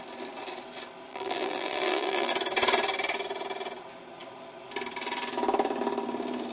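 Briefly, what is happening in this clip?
Wood lathe running while a hand-held turning tool cuts an epoxy resin blank: a steady hum with irregular passages of loud scraping as the tool bites.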